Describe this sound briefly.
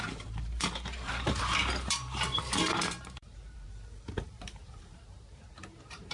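Metallic clinks, clicks and rattles of an ATX computer power supply being taken apart: a screwdriver on the board's screws and the steel case and circuit board being handled as the board is lifted out.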